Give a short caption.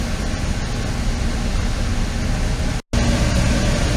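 Inside a moving Virginia Railway Express double-decker commuter coach.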